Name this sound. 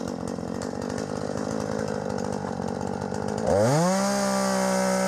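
chainsaw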